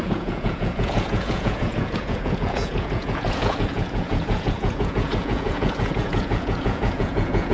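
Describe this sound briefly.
Inboard engine of a wooden fishing boat idling alongside, running steadily with a fast regular beat.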